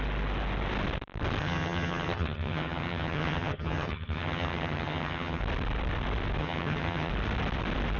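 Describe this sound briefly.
Loud hiss and static from an analogue 5.8 GHz FPV video link's audio channel, recorded by the DVR on the goggles. It is steady, with a dozen or so sudden short dropouts to near silence.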